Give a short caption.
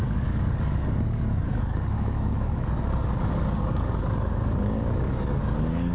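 BMW R1200 GS Adventure's boxer-twin engine running steadily at low trail speed, heard from on board.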